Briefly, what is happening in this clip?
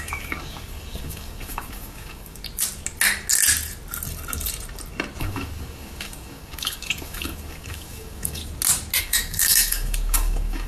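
Roasted salted sunflower seeds being cracked open in the shell while eating.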